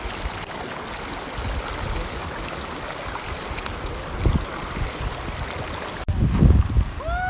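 River water rushing and splashing over flat rock in a shallow stream, with low wind rumble on the microphone. About six seconds in, the sound cuts to louder wind rumble with a few short whistle-like tones.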